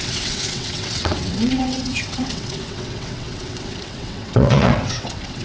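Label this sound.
frying pan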